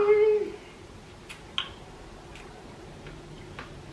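A woman eating frozen custard: a brief closed-mouth hum that ends within the first second, then a few soft, scattered mouth clicks and smacks as she eats.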